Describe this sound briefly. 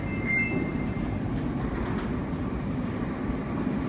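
Rubber-tyred Sapporo subway train (Namboku Line) running slowly into the platform and coming to a stop, with a steady low rumble.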